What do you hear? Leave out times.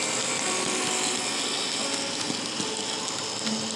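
N scale model passenger train running past.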